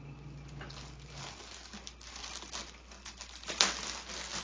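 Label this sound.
plastic wrapping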